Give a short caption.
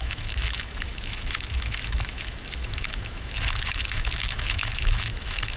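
Blizzard wind buffeting the microphone: a low, gusting rumble with a dense, irregular crackle over it.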